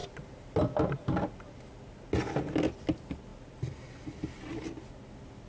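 Plastic roll-on deodorant bottles clacking and knocking together as they are handled and set down. There are a few sharp clacks about half a second in and a second cluster around two to two and a half seconds in, then light rustling.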